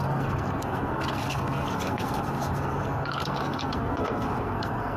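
Light metallic clicks and clinks of a steel hinge pin and metal bushings being handled and fitted in a Toyota Tundra door hinge, a few scattered taps with the sharpest about four seconds in, over a steady low hum.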